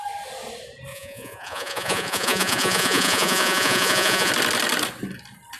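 Sewing machine stitching a second line along a sleeve seam: quieter at first, then running fast and even for about three seconds before stopping shortly before the end.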